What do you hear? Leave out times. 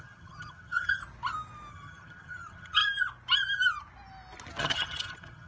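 Puppy whimpering.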